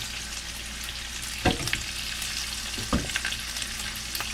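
Beef short ribs sizzling and crackling as they brown in oil in a skillet, with two dull knocks, one about a third of the way in and one past halfway.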